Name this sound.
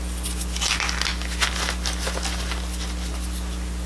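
gym chalk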